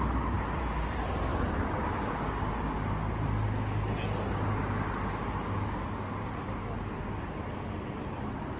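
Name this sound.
road traffic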